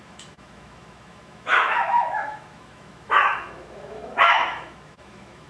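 A dog barks three times, the barks about a second apart, starting about one and a half seconds in.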